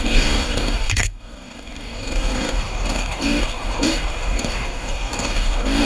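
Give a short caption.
Enduro dirt bike engine revving up and dropping back over and over as it is ridden over rocky single track, with clatter from the bike and a steady low rumble of wind on the helmet camera.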